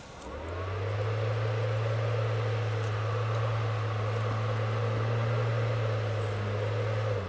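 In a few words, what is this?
motor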